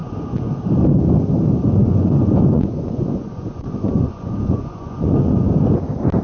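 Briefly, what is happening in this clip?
A car driving on a rough gravel road, heard from inside.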